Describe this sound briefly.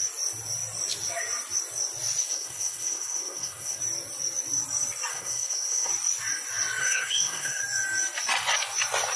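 Steady, high-pitched chirring of insects, faint and unbroken, with a few brief rustling bursts.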